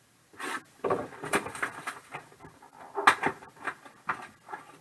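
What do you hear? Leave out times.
Hands tearing the plastic wrap off a sealed trading-card box and opening it: crinkling and rustling of cellophane, with several sharp clicks and knocks of the cardboard and hard plastic card holders.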